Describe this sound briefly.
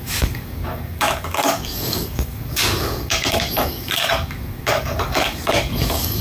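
Scattered light clicks and metal clinks from a folding T27 Torx key set being handled, one key swung out and fitted into a screw head on the scooter's stem.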